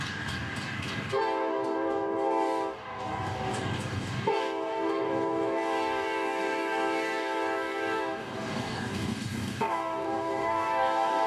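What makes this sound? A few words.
train horn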